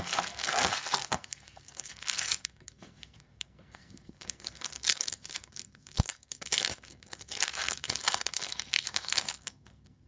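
Foil trading-card booster packs crinkling as they are handled and pulled from the box, and one pack being torn open, in irregular rustling bursts with short pauses.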